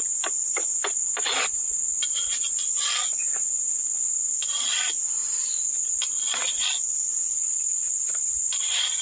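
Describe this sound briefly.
Steady high-pitched chirring of insects.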